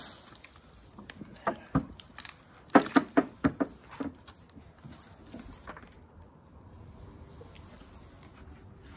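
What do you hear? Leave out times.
Plastic bag liner rustling and crinkling, with scattered sharp crackles and knocks, as a cooler is lifted out of its cardboard box.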